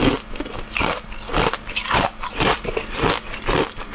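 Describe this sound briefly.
Close-miked biting and chewing of matcha-powder-coated ice.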